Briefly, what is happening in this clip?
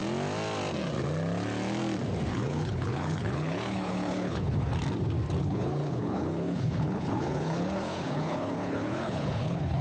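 Rock bouncer's engine revving hard.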